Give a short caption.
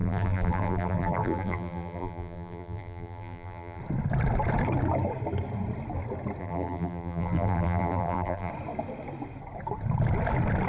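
Scuba divers breathing through their regulators underwater.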